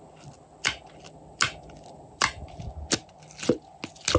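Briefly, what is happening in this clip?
Slime being squeezed and stretched by hand, giving sharp pops and clicks as trapped air bursts. There are a few single loud pops.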